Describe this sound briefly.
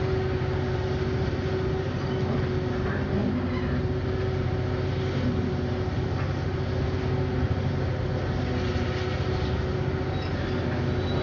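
Hitachi 670 LCH excavator's diesel engine running steadily under work, with a constant hydraulic whine over the drone.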